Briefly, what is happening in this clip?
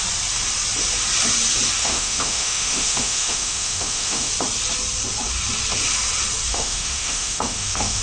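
Chopped tomatoes, onions and green chillies sizzling in hot oil in a non-stick frying pan, stirred with a wooden spatula, with a steady hiss and scattered light clicks and scrapes of the spatula against the pan.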